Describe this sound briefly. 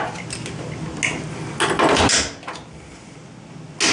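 The bent steel dinner-fork door lock being taken apart at the door jamb: the cut-off fork handle scraping and clinking as it slides out of the slot in the fork prongs, and the fork rattling against the latch hole.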